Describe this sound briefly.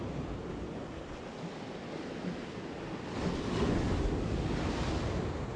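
Sea surf washing and breaking against the concrete tetrapods of a breakwater, with wind buffeting the microphone.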